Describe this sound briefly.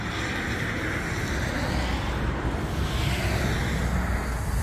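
Wind buffeting the microphone: a fluctuating, rumbling noise that rises and falls in gusts.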